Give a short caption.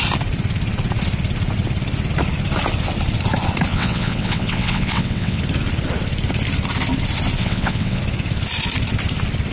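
Handling noises from plastic bottles and a woven plastic sack: scattered knocks and clicks and a few short bursts of plastic rustling over a steady low rumble.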